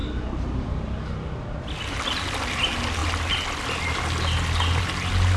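Small birds chirping in short repeated calls over a steady water-like hiss that starts suddenly about one and a half seconds in, with a low rumble underneath.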